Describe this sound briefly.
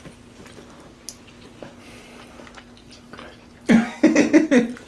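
Metal cutlery clinking and scraping against ceramic dinner plates.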